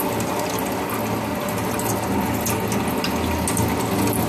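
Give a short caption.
Kitchen tap water running into a stainless steel sink.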